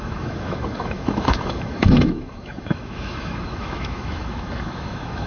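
A single loud, sudden thump about one and a half seconds in, dying away quickly, with a fainter click just before it, over a steady low rumble.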